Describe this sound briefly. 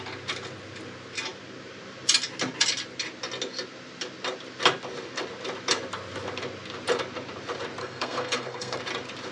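Hand ratchet clicking in short runs, with small metal clinks, as the exhaust muffler mounting bolts are tightened.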